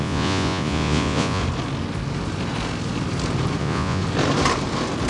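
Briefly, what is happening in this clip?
Utility vehicle's engine running steadily as it tows a corrugated metal pig hut over grass, with the hut scraping and rattling along the ground.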